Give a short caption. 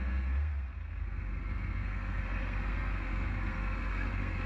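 Kawasaki ZX-6R 636's inline-four engine idling.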